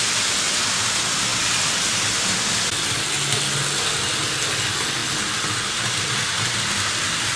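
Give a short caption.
Märklin H0 model trains with BR50 steam locomotives running on vintage tinplate M-track, giving a steady rushing noise of wheels rolling on the metal rails.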